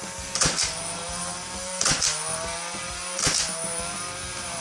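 Nerf Ultra Two motorized flywheel blaster firing three foam darts, about 1.4 s apart, each shot a sharp double click. Under the shots its spinning flywheel motors whine steadily; the pitch dips at each shot and climbs back, then drops away near the end as the motors wind down.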